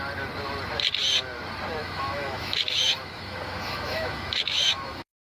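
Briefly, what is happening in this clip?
DJI M300 RTK remote controller sounding its alert.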